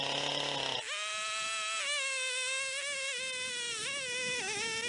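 Husqvarna two-stroke chainsaw running at a low throttle with a quick rev. About half a second in it is opened to full throttle and cuts into a thick white oak slab, its high, steady note sagging slightly under load near the end.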